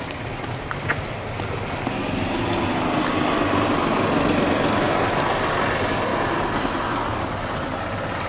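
A car driving past on the street: its tyre and engine noise swells to a peak about four to five seconds in, then fades away.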